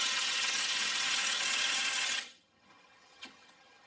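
Cordless impact wrench hammering through long socket extensions on a driveshaft bolt, the axle held still, trying to crack the bolt loose. It runs steadily, then stops abruptly about two and a half seconds in, followed by a couple of faint clicks.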